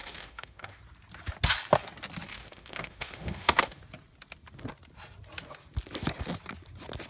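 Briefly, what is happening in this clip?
Handling noise from a blaster-mounted camera rubbing and bumping against dirt, leaves and wire: irregular rustling and scraping with sharp knocks scattered throughout.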